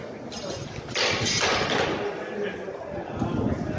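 Wooden singlesticks clacking together, a loud sharp clash a little over a second in followed by two more strikes within the next second, each trailing off in a short echo.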